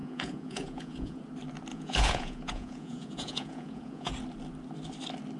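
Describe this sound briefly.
Small clicks and scrapes of hand tools working a Bakelite capacitor block: a metal pick prodding the softened tar and a pair of pliers handling the block.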